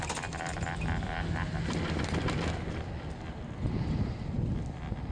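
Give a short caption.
Ride on a Garaventa CTEC high-speed quad chairlift: wind rumbling on the microphone.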